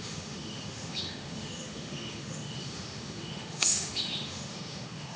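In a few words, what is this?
ambience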